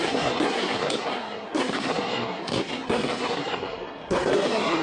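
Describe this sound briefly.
Aerial fireworks going off in rapid succession.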